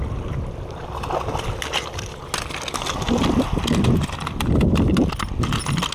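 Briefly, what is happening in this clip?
Irregular splashing and sharp knocks in shallow water at a rocky shore as a hooked salmon thrashes close in and is landed and released.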